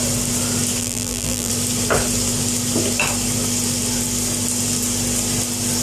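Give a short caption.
A pressed layer of cooked rice frying in oil in a nonstick frying pan, with a steady sizzle as the underside crisps into a scorched-rice crust (cơm cháy). A steady low hum runs underneath, and a few faint clicks come at scattered moments.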